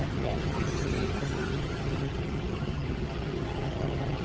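A short, loud burst of noise at the very start, then the steady hum of a stopped JR East E217-series electric train standing at the platform, with a faint held tone running under it.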